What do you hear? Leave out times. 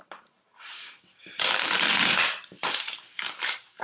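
A deck of tarot cards being shuffled by hand: bursts of cards rustling and slapping together.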